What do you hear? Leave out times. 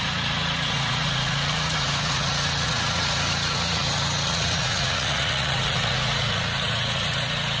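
Small engine of a walk-behind power tiller running steadily under load while its rotary tines churn through dry soil. It makes a constant drone with a broad gritty hiss, swelling a little louder at times.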